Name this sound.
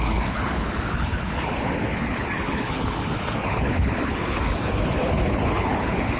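road traffic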